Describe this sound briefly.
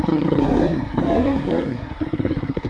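Dirt bike engine revving up and down over and over, blipped in low gear as the bike climbs over rocks and up a steep dirt trail. The bike knocks and clatters over the stones.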